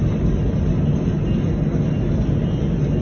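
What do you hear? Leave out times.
Steady cabin noise of an Airbus A319 taxiing in, engines at idle, with a low hum throughout.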